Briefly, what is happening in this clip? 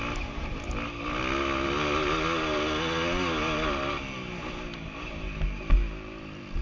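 Honda CRF230's single-cylinder four-stroke engine ridden hard, revving up and down over and over as the throttle is opened and chopped through the gears. A few sharp thumps break in.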